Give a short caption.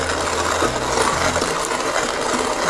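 Kalita hand coffee grinder being cranked steadily, its burrs crushing whole coffee beans in an even, continuous grinding.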